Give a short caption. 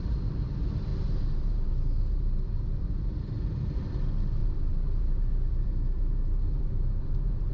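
Steady low rumble of a car driving along a highway: engine and tyre road noise, heard from inside the car.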